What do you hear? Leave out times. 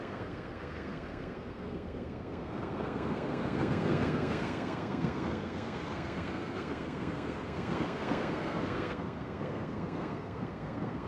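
Sea surf washing against a rocky shore.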